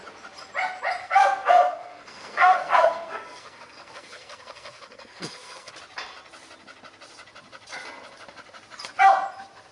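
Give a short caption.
Brindle Hmong bobtail dog panting hard with its mouth open, in four short runs of quick breaths with quieter pauses between.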